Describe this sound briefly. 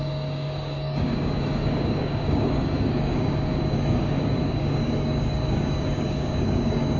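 Extrusion blow molding machine running through a molding cycle: a steady low hum with high whining tones under a rushing noise that swells to a loud hiss.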